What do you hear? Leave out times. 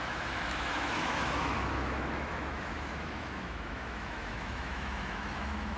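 Road traffic: a car passes close by.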